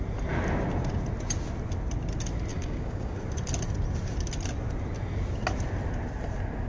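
Metal socket wrench clinking on a trailer wheel's lug nuts as they are turned loose: scattered light metallic clicks and ticks, with a sharper click about five and a half seconds in, over a steady low rumble.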